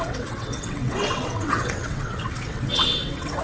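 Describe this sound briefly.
Aquarium water dripping and lightly splashing as an oscar fish strikes at food held at the surface.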